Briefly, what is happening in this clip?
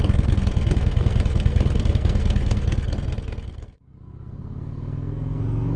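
A loud motorcycle engine starts and runs.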